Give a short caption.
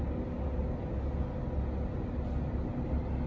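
Heavy diesel engine of a mobile crane running steadily as it hoists a load.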